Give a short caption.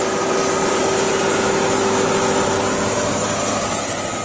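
Wood-Mizer LT70 portable band sawmill cutting a teak log lengthwise.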